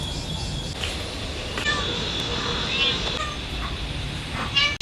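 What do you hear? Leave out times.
Short animal calls, heard several times over a steady background hiss.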